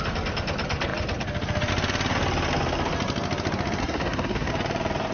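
A steady, rapidly pulsing engine-like rumble that fades out near the end.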